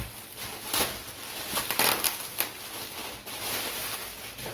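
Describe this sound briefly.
Thin plastic bag crinkling and rustling in irregular bursts as it is pulled off a cardboard box by hand.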